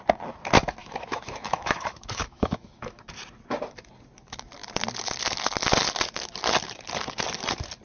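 Foil wrappers of basketball trading-card packs crinkling and tearing as packs are ripped open, with sharp clicks of cards being handled; the crinkling is densest through the second half.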